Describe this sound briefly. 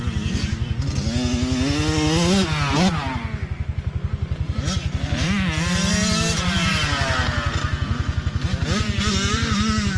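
Youth dirt bikes' small engines revving as they ride past one after another on a dirt track, the pitch repeatedly rising under throttle and dropping off between shifts, over a steady low engine drone.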